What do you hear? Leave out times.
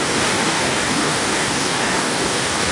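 Steady rush of a rocky stream's rapids and small cascades, water tumbling over stones.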